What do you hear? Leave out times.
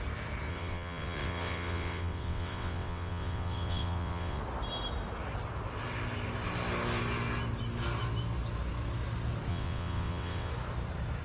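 A steady low engine rumble.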